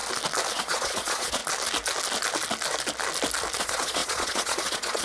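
Ice rattling inside a cocktail shaker half filled with ice as it is shaken vigorously: a fast, continuous clatter of cubes striking the tin.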